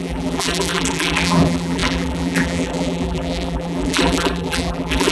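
Light plastic clattering and taps from a cat playing with a round white plastic disc toy, in short bursts about a second in and again near the end.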